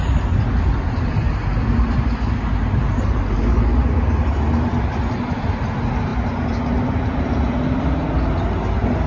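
Vehicle engines and road noise, a steady rumble with one engine's note rising slowly over several seconds as it accelerates.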